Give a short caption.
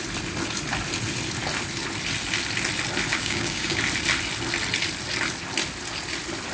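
Steady rain: an even hiss of falling rain with a dense, fine patter of drops.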